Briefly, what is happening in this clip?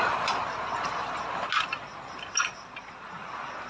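Spoon and steel bowl clinking: several sharp metallic clicks.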